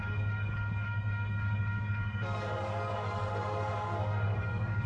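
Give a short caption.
A grade-crossing bell rings with a steady, rapid beat.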